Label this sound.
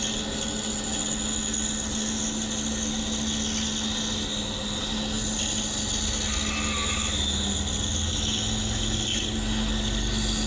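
saw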